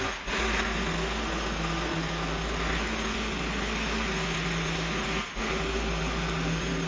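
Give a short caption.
Pole hedge trimmer running steadily as it cuts into a hedge, its motor note wavering slightly.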